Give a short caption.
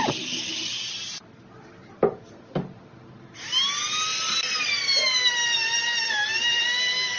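Angle grinder with a sanding disc running on wood.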